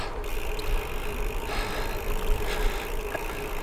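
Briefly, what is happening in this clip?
Wind rumbling on the microphone while riding a Trek Checkpoint gravel bike.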